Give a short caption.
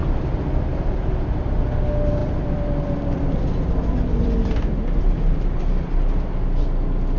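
Bus driving along, its engine giving a steady low drone.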